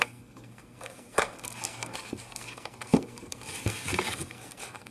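Carded Hot Wheels toy cars being handled in a cardboard shipping case: the card-and-plastic blister packs rustle and scrape against the box, with a few sharp taps and clicks as the cards knock together.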